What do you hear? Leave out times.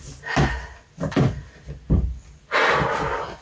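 A few sharp knocks and taps of hands on a Speed Stacks table and timer mat as a sport stacker gets set for a 3-3-3 stack, with breaths in between.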